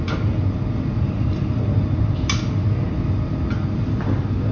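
A metal strainer ladle clinks a few times against a steel stockpot and a ceramic bowl while lamb offal is ladled out, the sharpest clink about halfway through. A steady low hum runs underneath.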